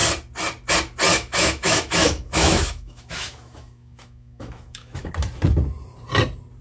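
A hand brushing drill shavings off a plywood board in quick, short strokes, about three a second, followed by a few slower rubs and knocks.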